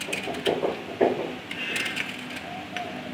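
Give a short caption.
Kitchen knife peeling a raw green mango: faint, irregular scrapes and clicks as the blade shaves through the firm skin, with strips of peel dropping onto the plate below.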